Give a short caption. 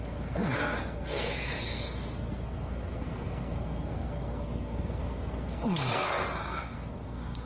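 A man grunting with effort during a set of cable pulls.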